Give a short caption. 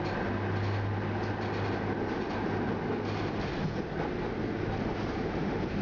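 Manchester Metrolink tram running on the rails, heard from inside the cab: a steady rumble with a humming motor tone and light clicks from the wheels.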